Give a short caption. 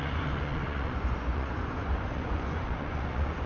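Steady rumble of dense multi-lane highway traffic heard from a distance, cars and lorries moving slowly in a jam.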